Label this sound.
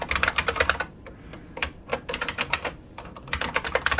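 keyboard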